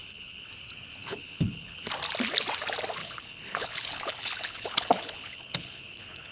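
Water splashing and sloshing for a few seconds, starting about one and a half seconds in, over a steady high drone of insects.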